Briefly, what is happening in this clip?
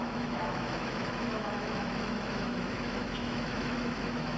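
A bus engine idling with a steady low hum, under indistinct chatter from many voices.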